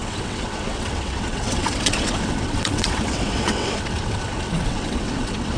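Mountain bike rolling down a dirt trail: a steady low rumble of tyres and wind, with a few sharp clacks from the bike over bumps, the loudest two in quick succession about halfway through.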